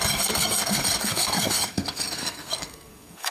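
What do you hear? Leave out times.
Small hand wire brush scrubbing rust off a cast iron pan. It goes in bouts of fast back-and-forth strokes with short pauses between them.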